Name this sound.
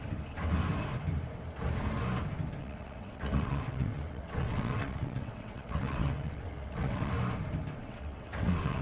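robot arm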